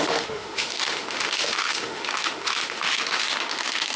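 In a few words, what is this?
plastic wrapping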